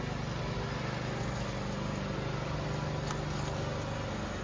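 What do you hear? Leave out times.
Masport petrol rotary lawn mower running steadily as it is pushed across grass.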